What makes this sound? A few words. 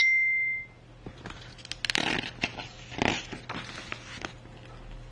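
sound book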